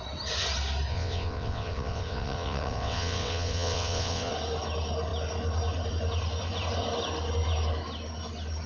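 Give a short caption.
Birds chirping in quick repeated notes.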